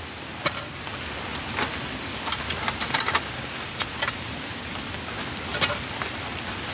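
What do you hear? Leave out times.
Metal clinks and clicks as the steel panels of a flat-pack wood-burning camp stove are slotted together and set down on a wire mesh grill, in irregular single knocks and quick runs. Light rain patters steadily underneath.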